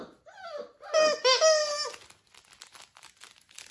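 Dalmatian puppy whining in high cries: two short falling ones, then a louder, longer one about a second in. These are followed by faint scratching and rustling as paws move over the fleece-covered raised dog bed.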